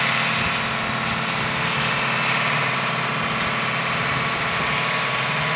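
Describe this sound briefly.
A vehicle engine idling steadily under a steady hiss.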